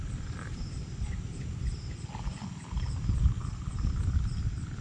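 Night insects, crickets or katydids, chirping in a steady rhythm of about two to three pulses a second, over a louder, uneven low rumble.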